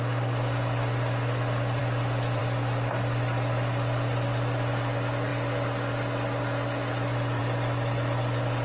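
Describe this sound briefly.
Frankford Arsenal Case Trim and Prep Center's electric motor running steadily as brass cases are held to its spinning trim and prep tools.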